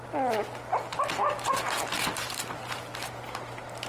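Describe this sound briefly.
Young bugg puppies (Boston terrier–pug crosses) whimpering in short high squeaks.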